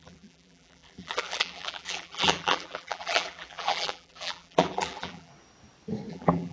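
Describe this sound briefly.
Handling noise as a cardboard box of staples is opened and a strip of U-staples is loaded into the magazine of a manual staple gun: light paper rustling and small metal clicks and rattles in scattered clusters, with short pauses between them.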